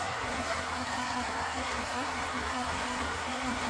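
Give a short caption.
A small desktop CNC mill's axis drives moving its table and spindle during a touch-probe routine.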